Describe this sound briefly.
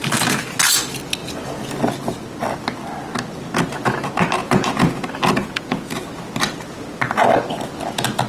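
Hand work on a short piece of PVC pipe: scattered knocks and clicks of handling on a workbench.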